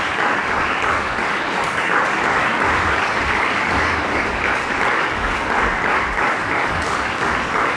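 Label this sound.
applause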